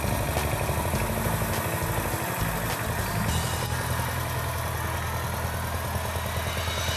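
Power tiller's diesel engine running steadily while the walking tractor tills the soil.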